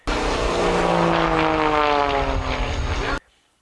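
Propeller airplane flying past at speed, its engine note falling steadily in pitch as it goes by. The sound cuts in suddenly a quarter second in and cuts off abruptly just over half a second before the end.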